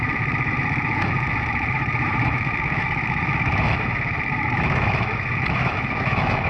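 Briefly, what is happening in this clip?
Quarter midget race car's single-cylinder Briggs & Stratton Animal engine running at slow pace, heard from on board the car, with other quarter midget engines nearby.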